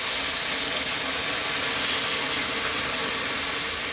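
Coconut milk poured into a hot frying pan of sautéed clams, a steady hissing sizzle as the liquid hits the hot oil and pan.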